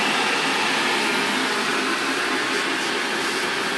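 Stainless-steel electric kettle heating water: a loud, steady rushing noise.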